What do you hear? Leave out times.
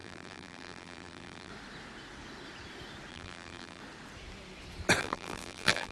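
Steady outdoor background hiss with faint, scattered high chirps.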